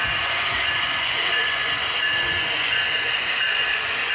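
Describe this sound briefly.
Model diesel locomotive sound decoder, played through the locomotive's small speaker.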